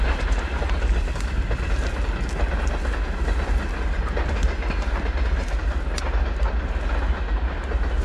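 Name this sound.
footsteps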